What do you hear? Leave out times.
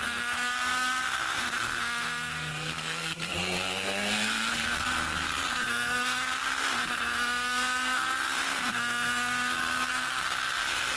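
Race car engine heard from the open cockpit at full throttle, its note climbing in pitch and stepping down at each upshift.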